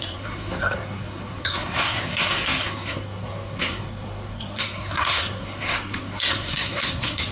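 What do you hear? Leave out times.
Eating sounds at a table: scattered clicks and light clinks from hands and cutlery on a plate, with brief crunchy bursts of chewing and tearing raw cabbage leaves, over a low steady hum.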